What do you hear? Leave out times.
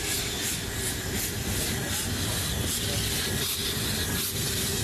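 Narrow-gauge steam locomotive working under steam as it moves along.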